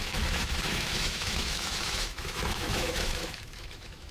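Plastic bubble wrap crinkling and crackling as a bottle is unwrapped by hand, dense for about three and a half seconds and then dying away.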